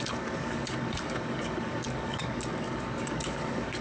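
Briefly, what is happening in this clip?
Close-up eating sounds of crab being picked apart by hand and chewed: irregular small clicks and cracks of shell, with wet mouth sounds.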